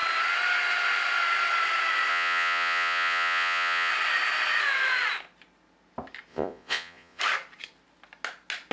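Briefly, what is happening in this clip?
Cordless drill running steadily, driving a screw into an untapped hole in an RC truck's differential case.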